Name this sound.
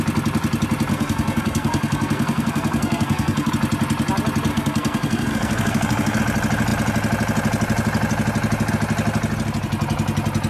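boat engine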